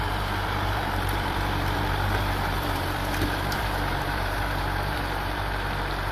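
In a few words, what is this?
tractor engine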